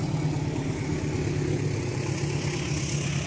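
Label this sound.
train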